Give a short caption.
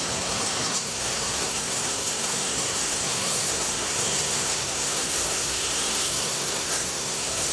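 A power tool running steadily in long stretches with a few brief dips, its sound a strong high hiss.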